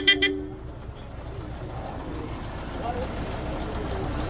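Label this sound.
vehicle horn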